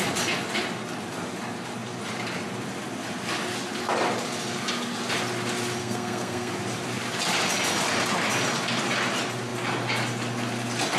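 Electric garage door opener running with a steady hum as the sectional door travels and closes, the panels rattling. A knock about four seconds in and a loud bang and rattle about seven and a half seconds in come from the door popping at its sagging center section. The motor stops just before the end.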